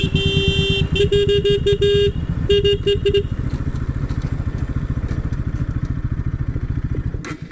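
Single-cylinder motorcycle engine running steadily under way, heard from the rider's seat. Over it a horn honks: held briefly at first, then a rapid string of short toots that stops about three seconds in.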